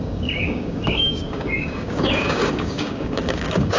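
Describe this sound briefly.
Repeated knocks, clatter and scraping as a Coleman two-burner propane camp stove is handled and shimmed level on a truck tailgate with a cardboard box and a wooden block.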